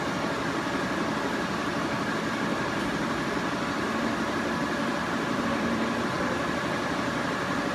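76-inch Bullard vertical turret lathe running with its large table spinning at speed: a steady mechanical drive hum with a faint steady whine.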